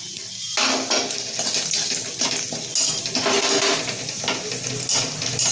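A long metal spatula stirs and scrapes around a steel karai. Whole garam masala spices sizzle in the hot oil. The sharp scrapes and clinks of the spatula against the pan start suddenly about a second in and come irregularly over the sizzling.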